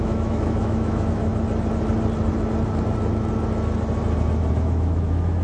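Helicopter engine and rotors running, heard from inside the cabin as a loud, steady low drone. A higher hum in it fades about four and a half seconds in while the deepest part of the drone grows stronger.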